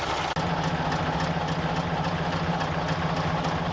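Scania 141's V8 diesel engine idling steadily, with a momentary break about half a second in.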